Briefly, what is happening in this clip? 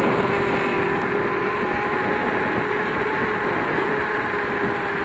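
Joyor S10-S electric scooter under way.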